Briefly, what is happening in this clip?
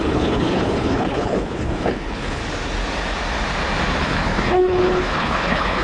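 Northern Rail diesel multiple unit trains at a station platform: diesel engines running and wheels rumbling on the track, with a few sharp clicks.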